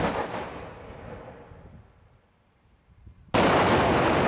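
A 6-inch aerial firework shell fired upside down in its mortar. First a sharp bang that fades over about two seconds, then, about three and a half seconds in, the shell bursts at ground level with a much louder blast and a long fading tail: the shell goes off on the ground instead of in the air.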